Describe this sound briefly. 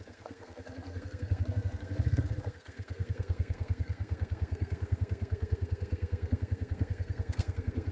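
Motorcycle engine running while riding, its sound rising and falling unevenly.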